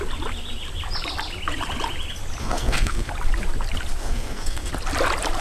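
Water sloshing and splashing as a man wades through a shallow pond, dragging a seine net through the water, over a steady low rumble.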